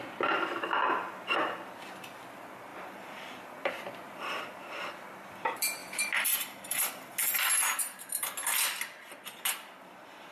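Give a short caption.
Tableware being set down on a wooden tray.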